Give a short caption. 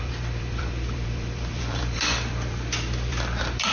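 Hand tools and steel parts of a 1961 Norton Manxman's front end clinking and clanking as it is dismantled.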